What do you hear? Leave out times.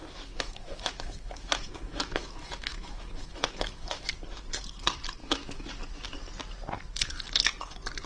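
Biting and chewing a thin sheet of frozen passion fruit ice: sharp cracks as pieces snap off, and dense crunching of the ice between the teeth.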